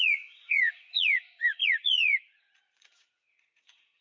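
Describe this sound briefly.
Green-winged saltator (trinca-ferro) singing: two loud runs of about eight quick, downward-slurred whistled notes.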